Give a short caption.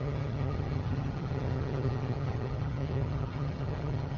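Farm tractor engine running steadily as the tractor drives along, heard from the driver's seat, a low drone with a stack of engine tones.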